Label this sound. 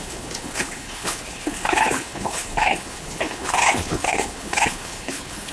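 puppy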